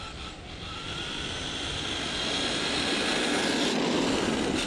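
Arrma Vorteks 2WD RC truck's electric motor whining over the hiss of its tyres on wet pavement. It grows louder as the truck drives up and passes close by about four seconds in, then fades.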